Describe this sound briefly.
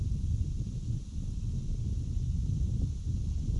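Wind buffeting an outdoor microphone: a steady low rumble that swells and falls in gusts, with a faint hiss above it.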